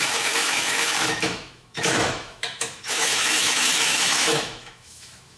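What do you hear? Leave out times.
Cordless ratchet running 13 mm nuts down onto the A/C line fittings at the condenser, to snug them up before they are torqued.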